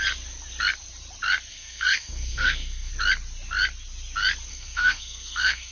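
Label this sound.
animal call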